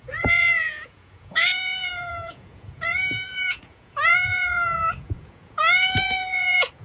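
A hungry street cat meowing over and over, six calls each under a second long, begging to be fed.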